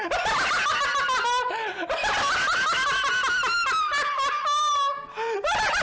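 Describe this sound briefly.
A high-pitched voice laughing and shrieking almost without a break.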